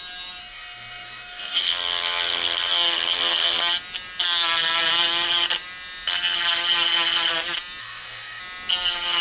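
Cordless mini rotary tool (Topshak TS-MG1) whining as its pink grinding-stone bit grinds a black plastic part. The tone shifts in pitch and breaks off briefly a few times as the stone is pressed in and eased off.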